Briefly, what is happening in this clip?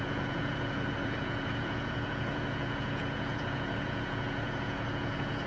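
Crane engine running steadily, a constant unchanging drone.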